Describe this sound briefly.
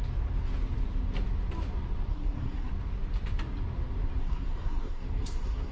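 Double-decker bus heard from the upper deck: the diesel engine running with a steady low rumble and road noise, and small rattles and clicks from the body.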